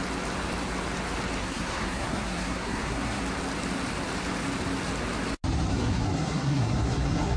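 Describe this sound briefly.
Steady seaside hiss of wind and water with a faint low drone as a car ferry approaches across the bay.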